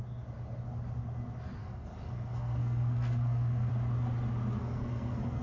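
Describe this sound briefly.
Electric boat-lift winch motor running with a steady low hum.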